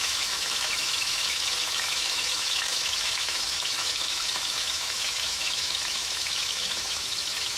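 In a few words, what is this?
frying onion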